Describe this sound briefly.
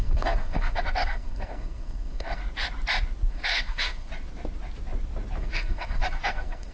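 A puppy panting.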